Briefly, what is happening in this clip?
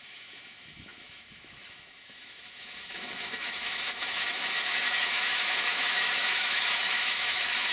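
Lesli Vegas Volcano firework ground fountains burning.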